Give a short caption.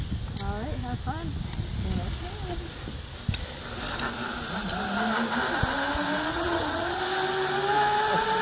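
Zipline trolley pulleys whining along the steel cable as a rider goes down the line.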